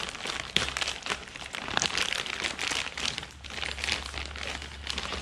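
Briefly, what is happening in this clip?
Thin clear plastic bag crinkling and rustling as it is handled and pulled off a cardboard box, an irregular run of crackles throughout.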